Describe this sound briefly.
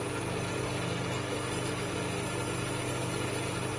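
Small metal lathe running steadily, its motor humming while the cutting tool faces a large metal disc.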